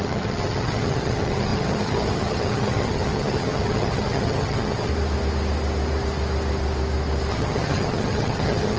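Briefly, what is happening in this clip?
A pickup truck's engine idling.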